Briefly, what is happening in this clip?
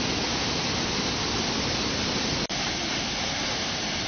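Mountain stream rushing over granite boulders and small waterfalls, a loud steady roar of white water.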